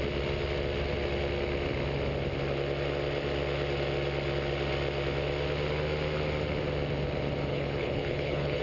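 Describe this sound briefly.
Paramotor engine and propeller running steadily in flight at an even throttle.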